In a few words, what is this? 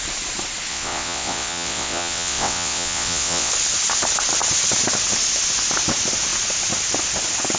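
fire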